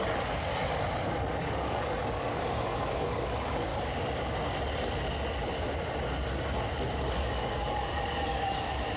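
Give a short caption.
A JR West 227 series electric train rolling into a station platform and braking to a stop.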